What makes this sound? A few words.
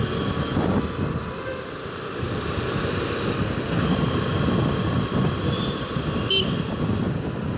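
traffic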